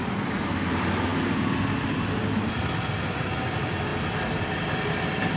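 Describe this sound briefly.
Street traffic noise: motor vehicles running and passing.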